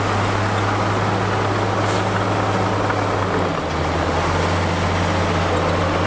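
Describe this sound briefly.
Heavy diesel engine of earthmoving machinery running steadily with a deep hum, its pitch shifting slightly a few times as the load changes.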